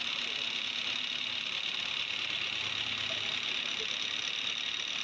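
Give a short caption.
A truck engine idling, under a steady high hiss, with a few short clicks and people talking in the background.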